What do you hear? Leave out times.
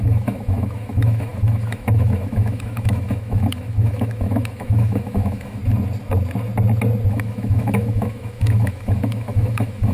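A bicycle pushed along a wet pavement, heard through a handlebar-mounted GoPro's waterproof housing: a steady muffled rumble with frequent small knocks and rattles from the bike and mount jolting over the paving.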